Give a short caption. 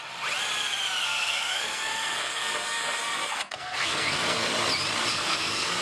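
Cordless drill with a twist bit boring through plywood in three runs.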